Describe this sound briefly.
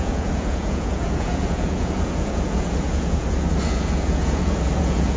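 Pakistan Railways GMCU-15 diesel-electric locomotive running alongside the platform, a steady low engine rumble that grows gradually louder, under the station's roof.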